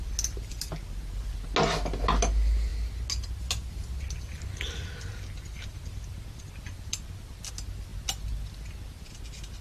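Hand tools tightening small M3 screws and nuts through a carbon-fibre frame plate: scattered light clicks and ticks of the metal drivers against screws and plate, with a louder knock about one and a half seconds in.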